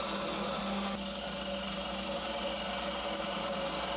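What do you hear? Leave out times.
Gouge cutting the outside of a spinning walnut goblet cup on a wood lathe: a steady cutting noise over a low hum.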